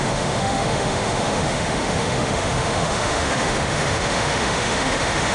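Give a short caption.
Waterfall rushing steadily.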